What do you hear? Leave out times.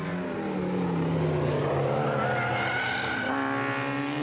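Race car engines revving hard on the circuit.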